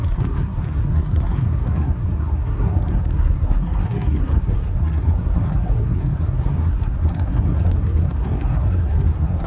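Steady low road rumble heard from inside a Honda Odyssey minivan's cabin as it drives on a wet road: tyre and road noise with the engine underneath.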